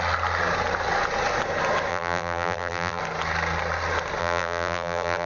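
Light helicopter's rotors and engine, a loud, steady low drone, as it spins out of control just above the ground while coming in to land.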